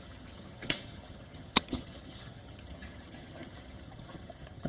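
A seasoning shaker bottle shaken over raw ground meat: a few light, scattered clicks and taps, with faint pattering of seasoning.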